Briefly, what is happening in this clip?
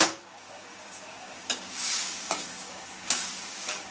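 Chicken wings and water handled in a wok: a few short, sharp knocks and a soft swish of water over a steady low hum.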